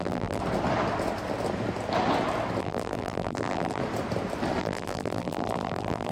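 Padel rackets striking the ball back and forth in a rally: sharp knocks, about five of them, roughly one every second or so.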